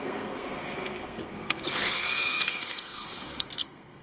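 Cordless drill-driver with a small torx bit backing a screw out of a hard drive case: about two seconds in, the motor spins up to a high whine, holds briefly, then winds down, followed by a few light clicks.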